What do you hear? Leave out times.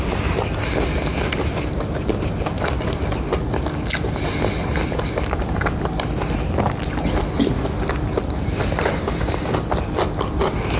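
Close-miked eating of crispy fried gram-flour pakoras: irregular crisp crunches and chewing.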